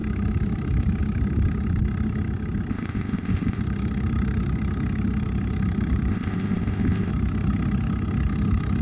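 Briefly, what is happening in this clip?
Swaraj 855 tractor's three-cylinder diesel engine running steadily under load while it drives a PTO fan that sprays wet mud, growing gradually louder as the tractor comes closer.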